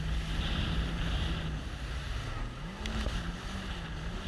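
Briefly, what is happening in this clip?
Jet ski engine running at speed, its pitch stepping up and down a little with the throttle, over the steady rush of spray and wind buffeting the microphone.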